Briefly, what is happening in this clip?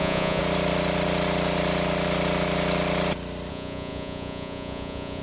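Engine-driven water pump running steadily at a constant speed with a fast low throb.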